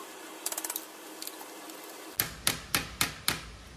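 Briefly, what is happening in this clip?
Hand tools clicking and clinking on a Yamaha R15 V3's gear shift lever linkage as its bolt is loosened to reset the lever's height. The sharp metal clicks come scattered.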